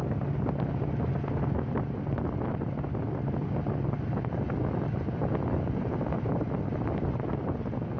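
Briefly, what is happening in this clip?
Car driving along a highway, heard from inside the cabin: a steady low engine drone under road and wind noise.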